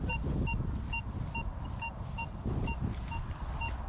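Minelab Vanquish metal detector giving short, identical beeps about twice a second as its coil is swept back and forth over a buried target, over a steady low rumble.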